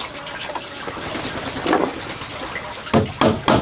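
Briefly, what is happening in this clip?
A hammer driving iron nails into the wooden boards of a hand-built table.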